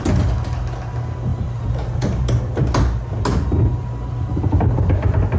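Sectional garage door being raised by an electric opener: a steady motor drone with irregular clicks and rattles as the door panels and rollers run up the tracks.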